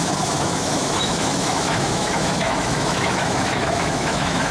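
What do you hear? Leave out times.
Narrow-gauge steam locomotives.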